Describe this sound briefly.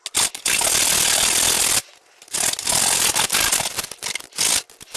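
A VW air-cooled engine's camshaft thrust bearing being rubbed by hand back and forth on 150-grit sandpaper over a flat steel sheet, a sanding sound in runs of strokes broken by short pauses.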